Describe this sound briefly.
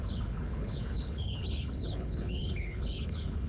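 Small garden birds chirping.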